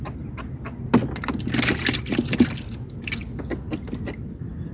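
Close clicks, ticks and crackling rustle of a small, freshly caught fish being handled and unhooked in the hands. The sounds come thickest about two seconds in and die away after about four and a half seconds.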